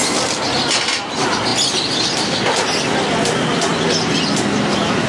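Electric arc welding on a steel-wire cage: dense, steady crackling of the welding arc, with a low steady hum beneath.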